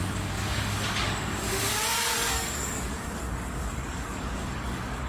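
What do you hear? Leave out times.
Motors of a small FPV racing quadcopter, a Graupner Alpha 250, whining and shifting pitch with the throttle over a steady low rumble.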